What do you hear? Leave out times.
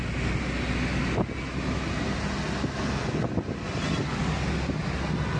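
Steady road noise inside a moving car's cabin: engine and tyre rumble, with some wind on the microphone.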